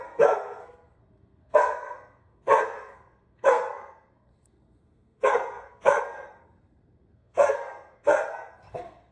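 A dog barking repeatedly: about ten sharp barks in short runs of two or three, with brief pauses between the runs.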